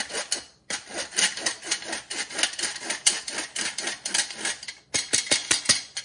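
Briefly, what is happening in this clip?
Hand-worked stainless steel flour sifter sifting flour and other dry ingredients into a glass bowl.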